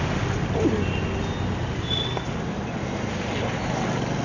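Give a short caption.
City street ambience: a steady rumble of passing traffic.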